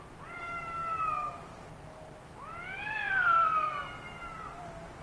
Sound effects > Animals
Cat chorus recorded by an overnight drop rig in Aroumd, Morocco. The equipment used was a pair of Primo EM272s into a Zoom F3. Recorded early morning 13th May, 2025. The sound of a nearby river (Oued Rheraya) is also heard (this is not machine hiss). The brief performance is brought to an abrupt end when someone opens a creaking door.